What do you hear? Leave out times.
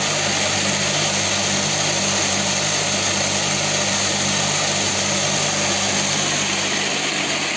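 Electric grain crusher running steadily as it grinds whole grain: a continuous motor hum under a dense, even hiss of grain being milled.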